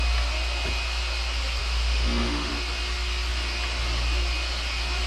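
Steady low electrical mains hum with a faint background hiss; no distinct wiping or spraying sounds stand out.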